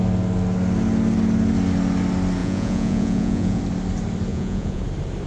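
Cruise ship's horn sounding one long, deep, steady blast, the ship's departure signal as it leaves the pier. It fades out about three and a half to four and a half seconds in.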